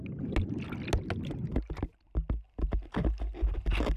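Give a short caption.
Muffled low rush of river water heard through a GoPro's underwater housing, broken by many sharp knocks and clicks of the housing.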